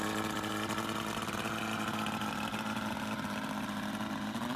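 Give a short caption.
Mercury 75 hp two-stroke outboard motor idling steadily while tilted up on its trailer.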